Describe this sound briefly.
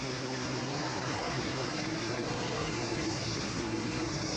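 Steady motor-vehicle noise.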